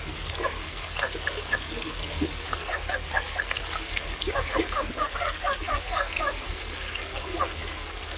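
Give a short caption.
Shallow rocky stream running over and between stones: a steady wash of water with a dense, irregular scatter of small bubbling plinks.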